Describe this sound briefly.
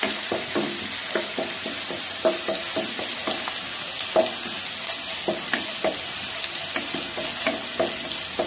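Chopped shallots and curry leaves sizzling in hot oil in a non-stick pan as they fry to brown. A wooden spatula stirs them, scraping and tapping the pan in many short, irregular clicks over the steady sizzle.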